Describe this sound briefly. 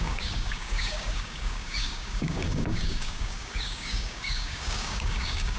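Small birds chirping over a low rumble, with a few knocks and splashy thuds.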